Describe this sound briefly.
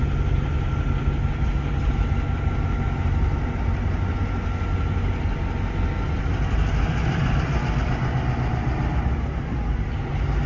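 An EMD GP9 diesel-electric locomotive's V16 two-stroke diesel engine running with a deep, steady rumble as the locomotive switches hopper cars.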